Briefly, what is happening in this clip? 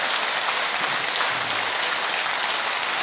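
Audience applauding loudly and steadily, a dense patter of many hands clapping.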